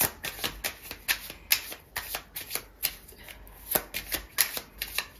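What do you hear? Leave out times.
Tarot deck shuffled by hand.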